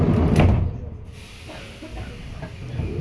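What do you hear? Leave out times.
Metro train heard from inside the car.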